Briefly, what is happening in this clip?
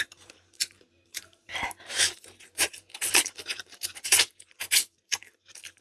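Spicy Korean instant noodles being slurped and chewed by hand-fed mouthfuls: many short wet mouth clicks and smacks, with longer slurps.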